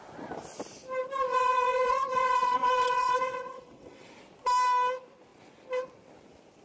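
Electric mountain bike's brakes squealing loudly with a steady, horn-like tone as they are applied: one long squeal of about two and a half seconds, then a half-second squeal and a brief chirp. The squeal comes from brakes wet from riding through deep snow.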